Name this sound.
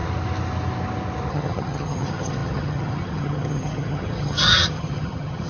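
engine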